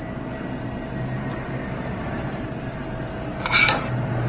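Steady low background hum, with one brief clatter of kitchen utensils near the end.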